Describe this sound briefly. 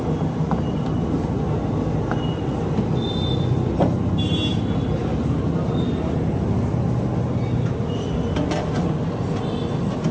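Steady low rumbling noise, with a few light metal knocks as aluminium trays of khaman batter are slid into a stainless-steel steamer cabinet.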